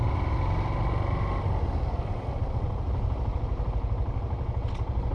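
Vehicle engine and road rumble heard from inside the cabin while driving slowly, a steady low drone with a faint whine that fades out in the first two seconds.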